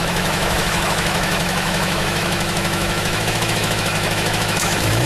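Dirt bike engine running at low, steady revs, then revving up with a rising pitch near the end.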